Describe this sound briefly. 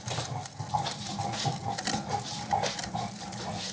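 A gerbil gnawing and scratching at a cardboard snack tube: a rapid, irregular run of small clicks and scrapes.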